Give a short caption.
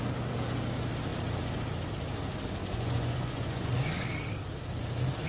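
1986 Ford F-150's fuel-injected engine running loudly at idle.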